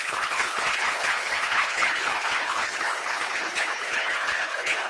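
Audience applause: many people clapping together, starting suddenly and holding steady.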